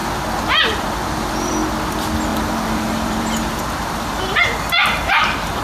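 Weimaraner puppies yelping: one short yelp falling steeply in pitch about half a second in, then three quick high yips in a row near the end.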